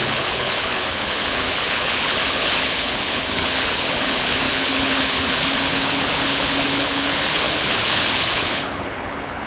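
Kururinpa handheld spinning firework burning, its spray of sparks making a steady hiss. The hiss cuts off about nine seconds in as the firework burns out.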